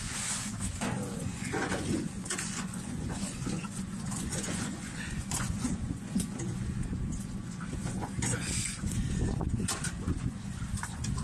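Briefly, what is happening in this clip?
Nylon fishing net being handled and cut by hand in a small boat: rustling with many small clicks and ticks.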